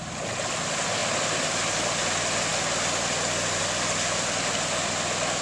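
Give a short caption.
Tracked amphibious Argo ATV's engine running as the machine churns through a muddy creek, with a steady rush of water and mud.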